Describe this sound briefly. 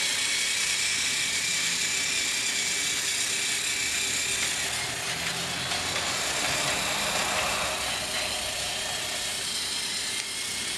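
Tomy Trackmaster battery toy locomotive running along plastic track pulling a train of coaches: a steady whirr of its small electric motor and gearbox with a thin whine, and the wheels rattling on the track.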